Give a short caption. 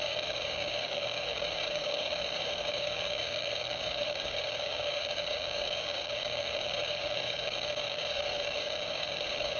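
An Eberline RM-14 radiation monitor's speaker clicking so fast that the counts run together into a steady buzzing rattle. The rate is from about 30,000 counts per minute picked up by its HP-260 probe over the hottest radium-painted switch.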